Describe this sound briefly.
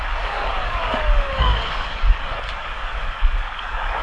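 Small waves washing and gurgling against shoreline rocks.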